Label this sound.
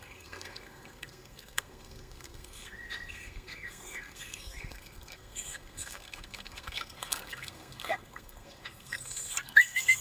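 dog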